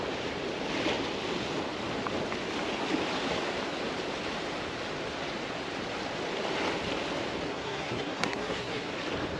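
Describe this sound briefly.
Surf breaking and washing against the rocks of a jetty, a steady churning rush, with wind buffeting the microphone and a few brief clicks.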